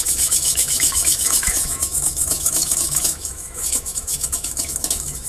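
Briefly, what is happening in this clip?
Wire balloon whisk beating a salve mixture in a stainless-steel bowl, its wires scraping and clicking against the metal steadily.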